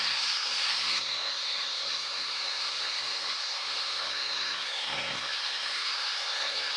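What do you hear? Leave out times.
Electric drill spinning a carbide burr, grinding out a crack in a cylinder head to prepare it for welding.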